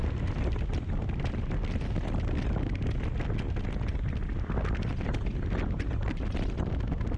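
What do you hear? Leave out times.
Loud, steady wind rush and buffeting on the microphone of a Kymco Xciting 250i scooter riding at speed.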